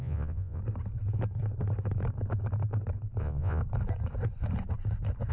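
Small quadcopter drone carrying the camera: its motors and propellers make a steady low hum with a fast, irregular rattling of clicks over it.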